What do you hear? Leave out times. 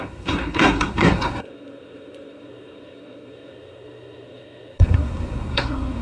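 Sharp clicks and knocks of handling at the illy capsule espresso machine.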